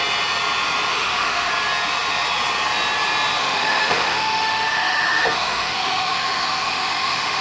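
Electric air-mattress inflator running steadily, its small fan motor blowing air into a garbage-bag hovercraft to inflate it.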